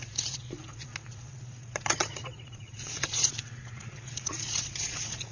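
Spade and bar digging at hard, dry earth: several short bursts of scraping and clicking a second or so apart, over a steady low hum.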